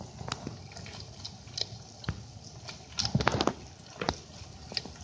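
Bearded dragon chewing dubia roaches: faint, scattered crunching clicks, with a denser run of them a little past halfway.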